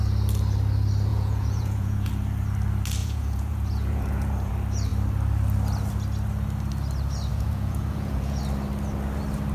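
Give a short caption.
Birds chirping now and then in short, quick calls over a steady low hum.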